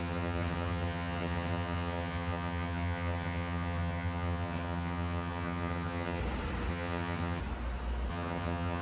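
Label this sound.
rumble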